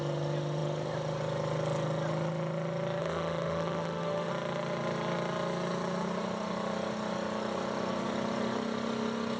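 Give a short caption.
Dodge Ram pickup's turbocharged Cummins diesel engine pulling hard under full load, held at a steady high pitch.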